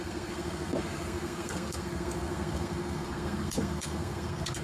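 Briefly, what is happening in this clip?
Sharp metallic clicks and clinks from a socket wrench working on cylinder head bolts as they are torqued, over a steady background hum.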